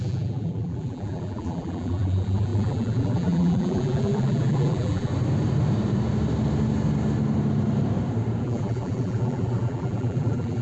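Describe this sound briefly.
Cabin sound of a GolAZ-AKA-5225 articulated city bus, with its Mercedes-Benz OM 447 hLA diesel and Voith DIWA automatic gearbox. The engine and gearbox whine fall in pitch as the bus slows.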